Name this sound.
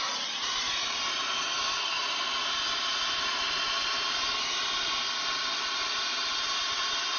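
torch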